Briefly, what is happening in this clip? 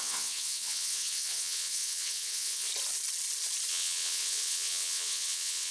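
Diced onion frying in hot olive oil in a stainless steel pot: a loud, steady sizzle, with a few soft strokes as a wooden spatula stirs it.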